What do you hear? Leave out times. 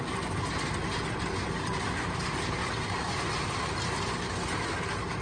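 Aluminum can crusher (densifier) running steadily: a constant motor hum under a dense clatter of cans being fed through and crushed.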